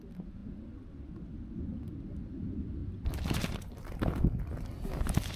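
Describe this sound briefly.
A low rumble.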